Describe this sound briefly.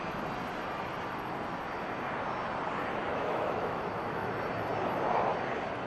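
Jet airliner engines running on the runway: a steady, broad rush of engine noise.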